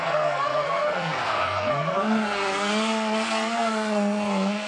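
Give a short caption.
Nissan S13's turbocharged SR20DET four-cylinder held at high revs through a drift, with the tyres screeching as they spin and smoke.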